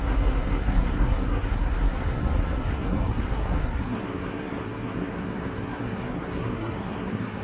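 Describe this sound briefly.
Steady rushing, rumbling noise.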